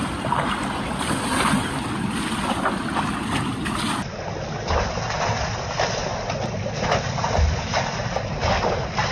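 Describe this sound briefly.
Buckets of river water thrown against tractors standing in the river: repeated splashes and sloshing over the steady rush of moving water.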